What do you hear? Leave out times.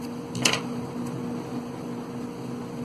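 Steady electrical hum.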